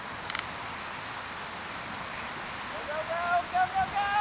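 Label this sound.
child voice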